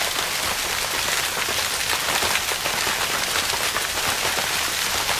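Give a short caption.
Steady rain falling on a tent, a dense, even hiss of countless drop hits that does not let up, with a faint low rumble underneath.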